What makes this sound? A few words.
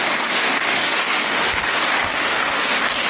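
applause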